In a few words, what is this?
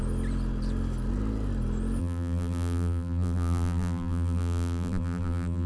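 motorcycle engine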